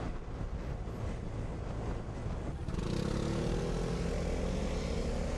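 Vespa Primavera scooter's small single-cylinder engine held at full throttle under wind and road rumble. About halfway through the engine's tone comes through clearly, a little louder and rising slowly in pitch.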